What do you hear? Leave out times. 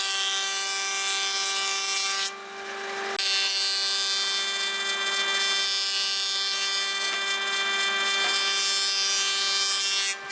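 Thickness planer of a combination woodworking machine running with a steady whine while its cutterhead planes boards being fed through, with two brief dips in the sound.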